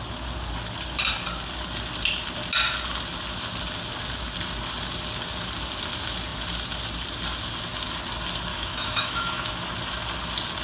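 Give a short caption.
Raw chicken pieces sizzling as they are laid into a pan of hot butter with garlic, onion and ginger.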